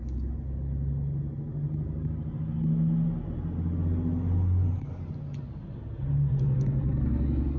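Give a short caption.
Vehicle engine running and revving in surges, heard from inside the truck's cab.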